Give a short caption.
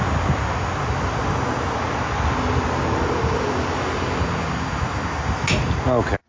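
Gasoline pump dispensing fuel into a truck's tank: a steady rushing noise.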